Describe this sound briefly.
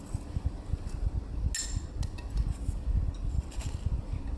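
Hammer driving tent pegs into the ground.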